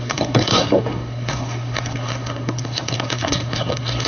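Cellophane shrink wrap being picked at and peeled off a cardboard trading-card box: scattered crinkles and crackles, with a louder rip just under half a second in, over a steady low hum.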